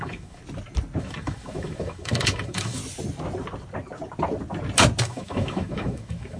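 A wooden cabinet door with a metal latch being opened and shut again, with small clicks and rustling throughout. The loudest sound is one sharp click of the door shutting, about three-quarters of the way through.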